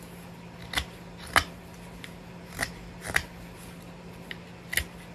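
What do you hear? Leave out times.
Mora 106 carving knife slicing shavings from green oak while roughing out a spoon.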